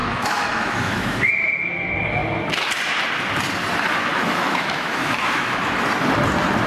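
Hockey referee's whistle blown once, a single steady high blast of just over a second, signalling a stoppage of play, over continuous arena noise.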